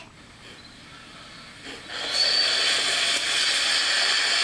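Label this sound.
hiss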